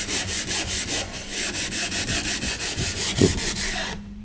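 Sanding block rubbed quickly back and forth along the edge of a wooden wedge block, about five strokes a second, putting a slight bevel on it. The strokes falter briefly just after a second in and stop about four seconds in.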